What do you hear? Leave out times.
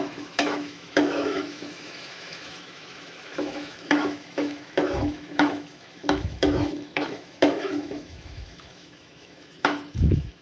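A spoon stirring a thick curry gravy in a nonstick pan, with irregular scrapes and knocks against the pan, some with a brief low ring. Underneath is a faint steady sizzle of the gravy cooking down.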